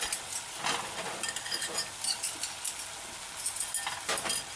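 Chicken sizzling in a stainless-steel saucepan with browning and soy sauce: a low steady hiss broken by scattered light clicks and pops, with a few louder ones about a second in and twice near the end.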